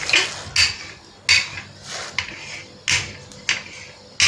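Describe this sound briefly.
Wooden rolling pin working pizza dough on a stone countertop, giving about ten sharp clacks, irregularly spaced.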